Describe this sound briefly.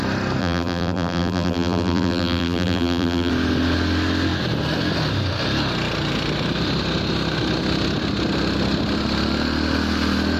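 Motorcycle engine heard from the saddle while riding, its pitch climbing and dropping again several times as the rider opens the throttle and changes gear, over steady road and wind noise.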